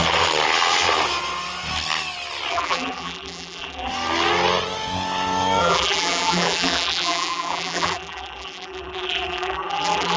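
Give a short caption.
SAB Goblin Raw 700 electric RC helicopter with an Xnova brushless motor in fast flight: the whine of motor and drivetrain glides up and down in pitch again and again as it passes and changes load, over the rush of the main rotor blades.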